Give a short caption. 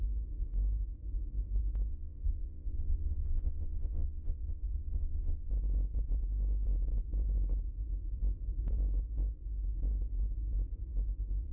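Wind buffeting a GoPro Hero4 Session's microphone on a moving bicycle: a steady deep rumble, with many small clicks and knocks throughout.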